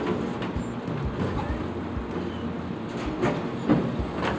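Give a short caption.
Automated side-loader garbage truck running at the curb while its hydraulic arm grabs, lifts and tips wheeled bins, with repeated sharp bangs and knocks of the bins and arm.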